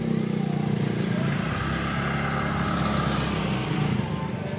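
Motor scooter engine running steadily as it rides past close by, slowly easing off toward the end.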